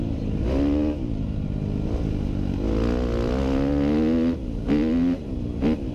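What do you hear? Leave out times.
Dirt bike engine heard from on board, revving up and falling away again and again as the bike accelerates, shifts and rolls off over a dirt track, with occasional clattering knocks.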